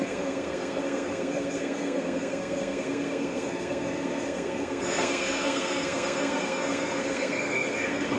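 JR West 115 series electric train standing at the platform with its doors shut, its onboard equipment giving a steady hum with a few held low tones. About four and a half seconds in, a higher hiss with thin whining tones joins as the train readies to pull away.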